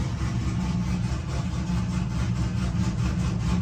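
Pontiac G8's engine idling steadily just after a cold start, heard from inside the cabin as a low, even rumble. The idle shakes the car enough to shake the camera.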